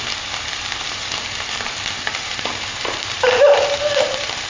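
Potato chunks and chopped cabbage stalks and greens frying in oil in a kadhai on low heat: a faint, steady sizzle with a few small clicks. About three and a half seconds in, a short high voice-like sound rises above it.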